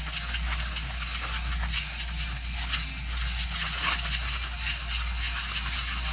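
Magic eraser (melamine foam) rubbed over a plastic disc golf disc, faint repeated scrubbing strokes, over a steady low hum.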